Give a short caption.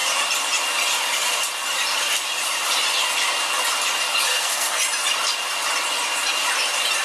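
Steady running noise aboard a large car ferry under way: an even hiss with a thin, high, steady whine, and light irregular clicking and rattling.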